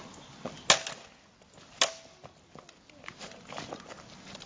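Steel swords clashing in sparring: two sharp clashes about a second apart, each with a brief metallic ring, and a few lighter taps.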